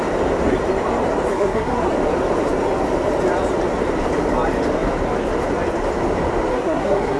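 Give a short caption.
Steady running rumble and wheel-on-rail noise of an R68A subway car at speed in a tunnel, heard from inside the car.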